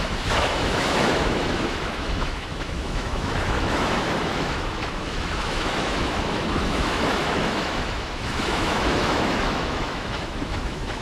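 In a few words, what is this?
ocean waves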